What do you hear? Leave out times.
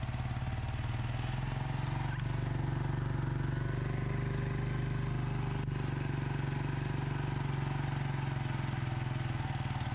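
A 1996 Suzuki King Quad 300's single-cylinder four-stroke engine is cranked over by its electric starter with an even rhythm.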